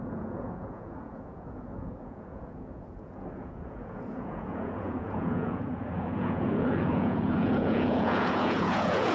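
Hawker Hurricane's Rolls-Royce Merlin V12 engine on a low flypast, growing steadily louder as the fighter approaches, then dropping in pitch as it passes close by near the end.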